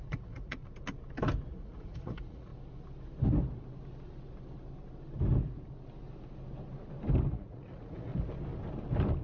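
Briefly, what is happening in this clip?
Automatic car wash heard from inside the car.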